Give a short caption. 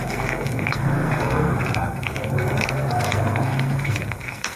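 A cat crunching and chewing raw chicken feet, the small bones cracking in sharp, irregular snaps.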